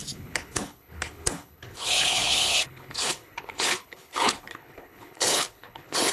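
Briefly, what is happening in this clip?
Power drill running in short bursts.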